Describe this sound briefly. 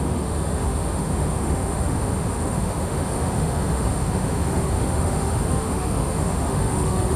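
Helicopter engine and rotor noise heard from on board.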